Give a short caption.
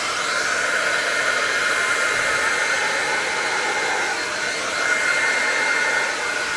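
Handheld hair dryer with a concentrator nozzle blowing steadily, with a high whine.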